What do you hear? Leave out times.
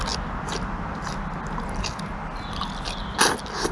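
A person biting and chewing grilled asparagus.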